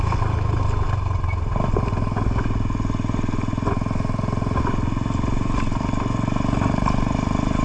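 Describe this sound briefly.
Motorcycle engine running steadily on the move, its low note dropping out briefly several times as the throttle eases off.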